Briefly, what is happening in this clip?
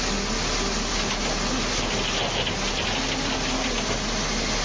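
Tata Hitachi tracked excavator's diesel engine running steadily under load as it digs rock and dumps it into a dump truck, with rocks clattering.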